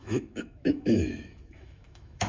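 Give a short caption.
A few short knocks and clicks.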